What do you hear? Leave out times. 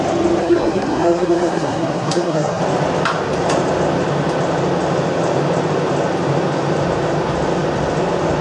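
A 700-watt microwave oven running with a steady hum and a held low tone, while the wall meter shows it drawing about 1300 watts.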